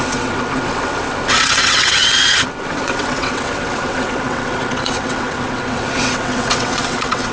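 Camcorder handling and mechanism noise over a steady faint hum: a loud hissing burst lasting about a second, about one and a half seconds in, then several small sharp clicks near the end.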